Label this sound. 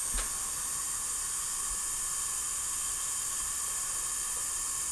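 hiss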